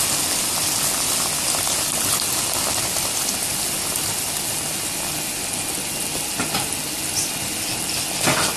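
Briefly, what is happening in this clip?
Water in a hot pot of chicken pieces bubbling steadily as more water is poured in.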